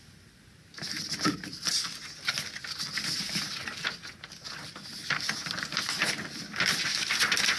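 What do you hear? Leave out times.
A single click.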